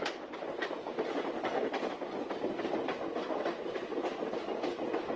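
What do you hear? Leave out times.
Railcar wheels rolling along jointed track, heard from aboard the moving train: a steady rumble broken by many sharp, irregular clicks.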